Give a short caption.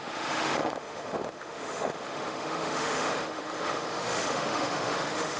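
A small motorbike running along a rough concrete lane, with knocks and rattles from the bumps.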